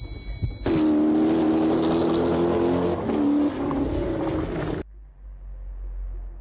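Felino cB7 supercar's V8 engine running hard and loud, cutting in suddenly about half a second in, with a short break in the middle, then cutting off abruptly; a quieter low rumble follows.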